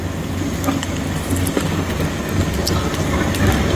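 Tilapia pieces frying in a pan of oil over a gas burner: faint sizzling over a steady low rumble, with a couple of light metal clicks as the slotted spoon lifts fried pieces out.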